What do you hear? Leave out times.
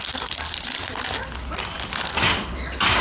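Crinkling and tearing of a Pokémon booster pack's foil wrapper as it is ripped open by hand, with a dense run of crackles.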